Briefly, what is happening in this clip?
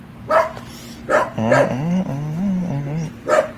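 Dachshund barking repeatedly, about seven short, sharp barks at irregular intervals.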